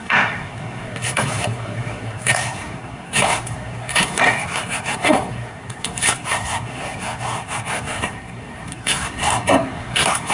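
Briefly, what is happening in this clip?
Kitchen knife slicing and dicing a red bell pepper on a wooden cutting board: irregular knocks of the blade on the board in short runs with pauses between them.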